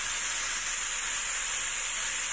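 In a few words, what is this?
frying pan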